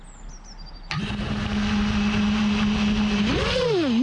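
FPV quadcopter's brushless motors and propellers start up suddenly about a second in and run at a steady idle hum, then rise in pitch near the end as the throttle is raised for takeoff. A few faint high stepped tones come before the motors start.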